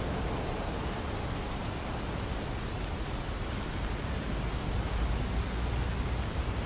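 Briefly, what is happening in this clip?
Steady rain falling in an even wash.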